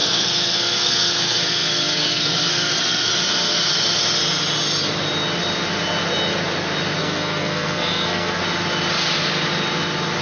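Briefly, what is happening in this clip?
Automatic-tool-change CNC router machinery running: a steady hum with several held tones.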